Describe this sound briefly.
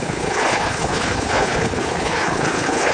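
Eurocopter EC135 air ambulance helicopter running at full power as it lifts off and climbs away: a steady, loud rotor and turbine noise with a held whine.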